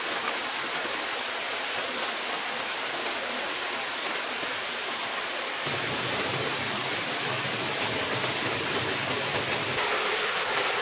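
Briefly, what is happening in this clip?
Small forest stream running over a low rocky cascade: a steady rush and splash of water that shifts abruptly in strength a few times.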